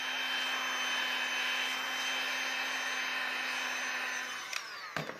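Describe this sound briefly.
Hot-air blower running steadily with a whine while heating the back of an HID ballast.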